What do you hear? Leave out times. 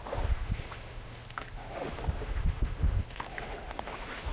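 Kayak paddling: a paddle dipping and splashing in calm river water at an irregular pace, with scattered sharp clicks and low knocks of the paddle and gear against the plastic hull.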